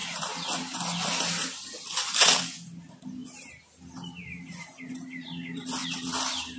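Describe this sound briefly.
Gloved hands clearing a woodland flower bed, pulling at plants and dry leaf litter with intermittent rustling and crunching.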